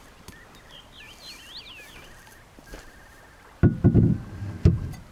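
Hollow knocks from a plastic boat's hull as it is pulled in against the bank by its bow rope: a heavy knock about three and a half seconds in that rings briefly, then a sharper one a second later. A bird chirps a few times in the first half.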